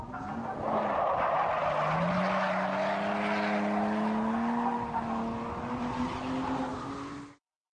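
BMW E36 drifting: the rear tyres squeal through a long slide while the engine runs hard, its note climbing about one and a half seconds in. The sound cuts off suddenly near the end.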